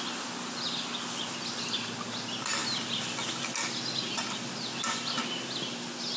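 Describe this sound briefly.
A heavy maul striking a chestnut oak log section to split it.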